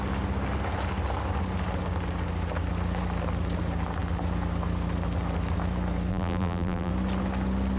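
Van driving slowly over gravel: a steady low engine drone with a slowly shifting pitch, and scattered small crackles of gravel under the tyres.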